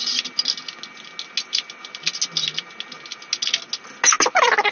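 Light metallic clicks and rattles of a screwdriver working the mounting screws through a CPU tower cooler's heatsink. About four seconds in, a louder shrill sound bends up and down in pitch for under a second.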